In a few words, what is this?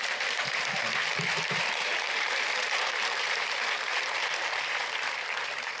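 audience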